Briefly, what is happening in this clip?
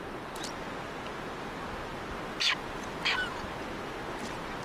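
Blue-footed boobies calling: about six short, sharp calls at irregular intervals over a steady faint hiss.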